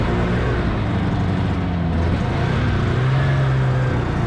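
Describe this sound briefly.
1979 Scorpion Whip snowmobile's Cuyuna 440 two-stroke twin engine running under way.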